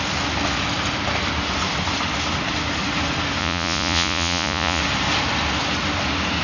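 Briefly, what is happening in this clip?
A train passing close by on its rails.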